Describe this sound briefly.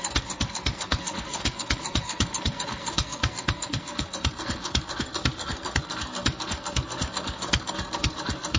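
Fairbanks-Morse Z 1½ hp single-cylinder hit-and-miss stationary engine running on its first run, with a fast, even clatter of clicks.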